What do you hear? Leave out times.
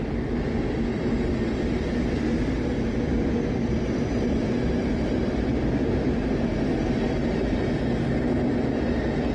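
Passenger coaches of a departing locomotive-hauled train rolling slowly past: a steady rumble of wheels on rails under a station hall.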